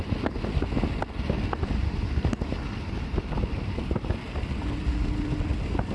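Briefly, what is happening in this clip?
Steady road and wind noise of a moving car, with wind buffeting the microphone.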